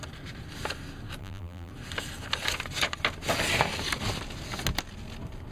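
Steady low rumble of a truck cab with the engine idling and the heater running, with paper rustling and crinkling in the second half as a folded document is opened and handled.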